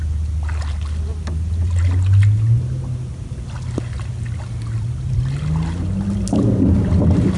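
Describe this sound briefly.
A boat's motor running slowly at low revs.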